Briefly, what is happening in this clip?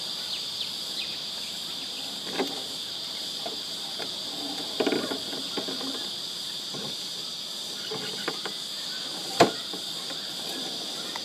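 Insects buzzing steadily at a high pitch.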